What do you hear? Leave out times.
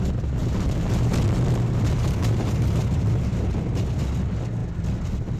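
Steel roller coaster train running along its track, heard on board: a loud low rumble of wheels on the rails with wind rushing over the microphone.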